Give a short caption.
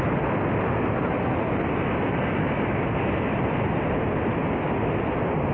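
Steady roar of Niagara Falls: an even, unbroken rush of falling water. It swells slightly.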